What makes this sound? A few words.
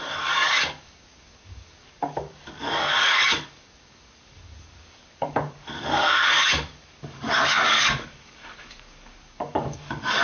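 hand plane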